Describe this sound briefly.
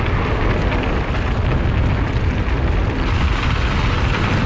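Wind buffeting the camera microphone on a moving mountain bike, a steady deep rumble mixed with tyre noise on the dirt trail.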